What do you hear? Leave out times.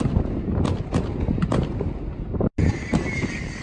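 Aerial fireworks going off: a quick run of sharp bangs and reports.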